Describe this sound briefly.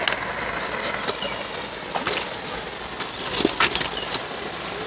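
Shallow stream running over a stony bed: a faint, steady rush of water. A few sharp clicks cut through it.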